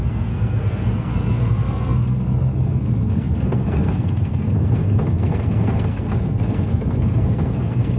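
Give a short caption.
City bus heard from inside the passenger cabin: engine and road noise running loud and steady, with frequent small rattles and knocks.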